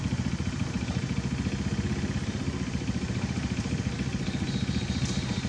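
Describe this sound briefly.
A small engine idling steadily nearby: a low, evenly pulsing rumble that holds at one level throughout.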